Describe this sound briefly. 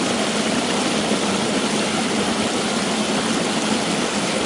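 Mountain stream water flowing out from among rocks: a steady, unbroken rush.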